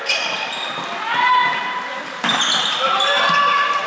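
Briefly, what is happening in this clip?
Floorball match play in an echoing sports hall: players' voices calling on court, with sharp clacks of sticks and the plastic ball scattered through.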